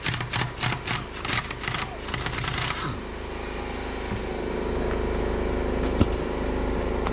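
Pneumatic impact wrench hammering in quick rattling pulses as it runs a nut tight on a tractor's rear wheel rim, stopping about two and a half seconds in. A steady motor hum carries on underneath, with a single sharp click near the end.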